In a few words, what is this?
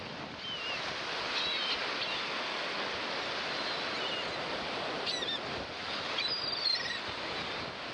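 rushing noise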